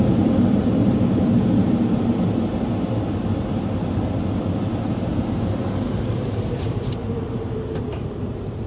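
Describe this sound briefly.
Car wash air dryers blowing, a loud steady rush of air heard from inside a pickup truck's cab.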